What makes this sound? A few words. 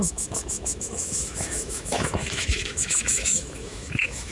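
plastic packaging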